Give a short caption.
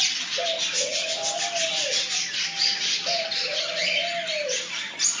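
Many caged birds chirping and squawking in a dense, continuous chatter, with several lower, drawn-out arching calls among them.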